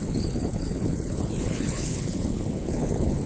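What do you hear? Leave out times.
Steady wind noise and road rumble from travelling along a concrete road.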